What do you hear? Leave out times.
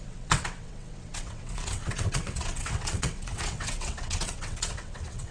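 Typing on a vintage Alps reed-switch ("Super Alps") keyboard: keys clacking in irregular bursts.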